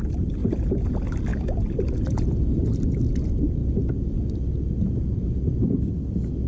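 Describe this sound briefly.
Wind buffeting the camera microphone on open water: a loud, steady low rumble, with scattered light clicks and knocks.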